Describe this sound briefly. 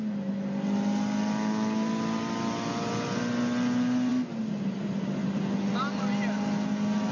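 Honda Civic Type R's naturally aspirated four-cylinder VTEC engine heard from inside the cabin, working hard on a track lap.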